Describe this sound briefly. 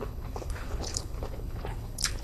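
Close-miked eating: a person chewing and biting soft boiled pork hock and rice, with many short, sharp wet clicks and smacks of the mouth. A steady low hum lies underneath.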